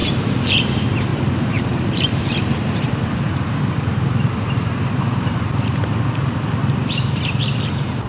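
Outdoor ambience: a steady low rumble of wind on the microphone with a few faint, short bird chirps, and a brief low bump near the end.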